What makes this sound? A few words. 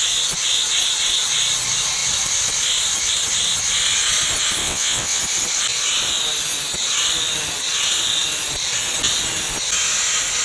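power tool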